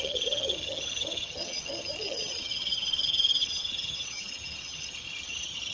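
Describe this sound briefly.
Night insects chirping in a high, repeating pattern.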